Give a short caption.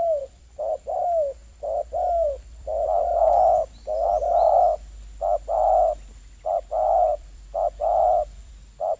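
Spotted doves cooing.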